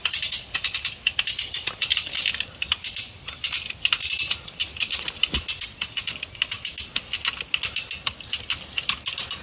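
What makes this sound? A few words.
cable puller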